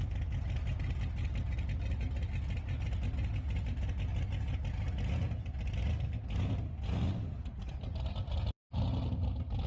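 A 1955 Chevy's engine running loud through its exhaust as the car pulls slowly away, rising and falling with a few throttle blips in the second half. The sound drops out for an instant near the end.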